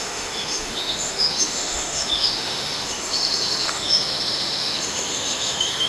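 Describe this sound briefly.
Small songbirds singing: quick high chirps and several rapid trills over quiet open-air ambience. A couple of faint scuffs of shoes on the stone blocks.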